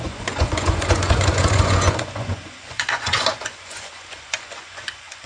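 Electric sewing machine running a straight stitch through layered batik fabric for about two and a half seconds, then stopping. A few light clicks follow.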